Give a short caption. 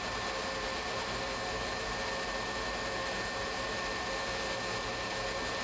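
Heat gun running steadily, its fan blowing hot air onto a solder-seal wire connector to melt the solder and shrink the sleeve; a steady rush of air with a faint steady whine in it.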